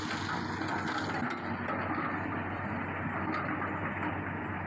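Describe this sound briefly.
XCMG XE210i crawler excavator's diesel engine running steadily under load while its bucket digs into a pile of red overburden.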